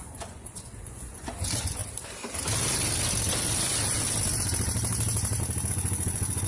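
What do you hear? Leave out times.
A few clicks as a key is worked into a motorcycle's ignition.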